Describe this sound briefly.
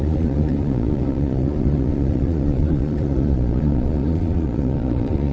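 Steady cabin noise of an airliner in flight: engine and airflow noise with a faint steady whine.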